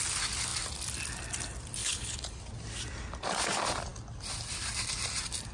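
Dry amaranth seed heads rustling and crackling as they are rubbed and crumbled by hand, with a louder crunching rustle about three seconds in.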